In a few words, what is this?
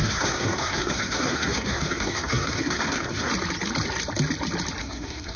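water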